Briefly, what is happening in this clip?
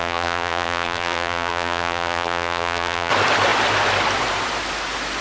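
River water rushing over rocks, a steady noise.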